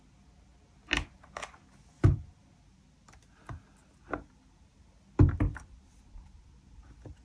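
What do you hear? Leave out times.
Handling noise from a Yoto Player 3rd Gen: scattered light clicks and knocks as its card is taken out and the player is turned over in the hands.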